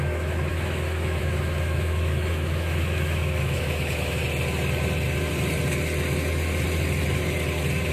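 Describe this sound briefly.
A river longboat's motor running steadily under way.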